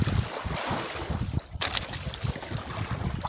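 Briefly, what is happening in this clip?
Wind buffeting the microphone over water lapping against a small fishing boat, with a few sharp knocks.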